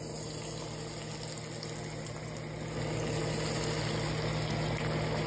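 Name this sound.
frying oil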